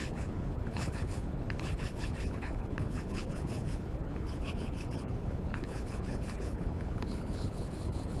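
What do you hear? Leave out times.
Coloured pencil rubbed rapidly back and forth on paper, shading a large area in runs of quick strokes with short pauses, over a steady low background hiss.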